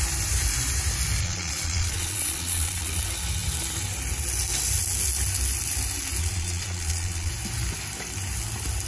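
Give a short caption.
Wind rumbling on the microphone.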